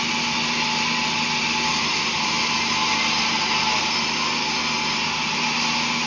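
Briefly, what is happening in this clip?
Vertical band sawmill running steadily, its blade sawing lengthwise through a log, a constant machine hum with a steady whine.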